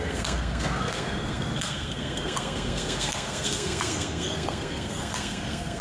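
Footsteps and scattered sharp clicks on the hard stairs and floor of a busy metro station exit, over the steady noise of the crowded station.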